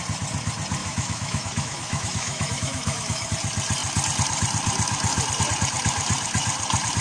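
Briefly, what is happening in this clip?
Honda XRM's single-cylinder four-stroke engine idling steadily, its exhaust puffing evenly through a freshly welded elbow pipe.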